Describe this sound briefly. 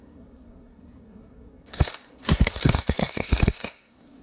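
Flux-core wire-feed welder arc crackling as a mild steel bung is welded onto a steel oil pan.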